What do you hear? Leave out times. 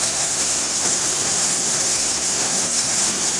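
Waterfall plunging into a pool: a steady, loud rush of falling water, bright and hissy.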